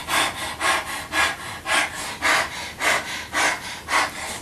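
A woman imitating a dog's panting, quick breathy pants in a steady rhythm of about two a second.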